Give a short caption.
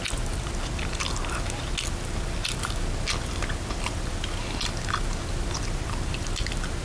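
Close-miked mouth chewing bulgogi gimbap, with its rice, seaweed and crunchy vegetables: faint, irregular small crunches and clicks, a few of them sharper.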